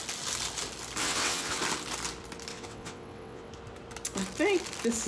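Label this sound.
packaging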